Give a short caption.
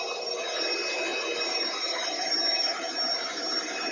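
Steady whine and rushing roar of jet aircraft on an airport apron, several high whining tones held over a broad hiss.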